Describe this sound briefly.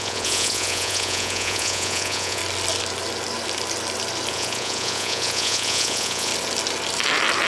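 Pork chops and chopped garlic sizzling in hot fat in a nonstick frying pan.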